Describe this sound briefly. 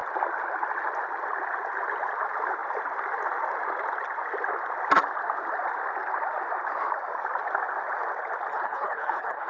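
Shallow river water rushing and rippling steadily over and around a concrete ledge.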